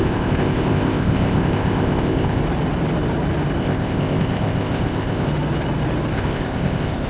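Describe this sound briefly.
Class 50 diesel locomotive's English Electric 16-cylinder engine running, growing steadily louder.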